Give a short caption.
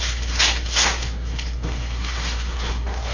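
Foil trading-card packs being torn open and crinkled, with the cards handled between them.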